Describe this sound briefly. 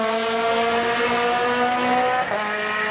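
Rally car engines at full throttle.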